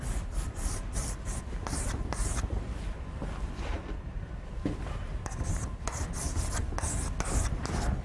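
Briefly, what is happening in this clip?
Chalk scraping on a blackboard in a quick run of short strokes as a simple line drawing is sketched.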